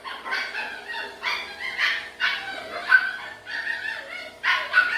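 A dog barking repeatedly in short, sharp barks, about two a second.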